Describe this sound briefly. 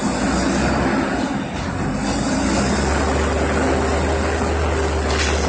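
Front-loading garbage truck's diesel engine running as it manoeuvres, with scattered clanks.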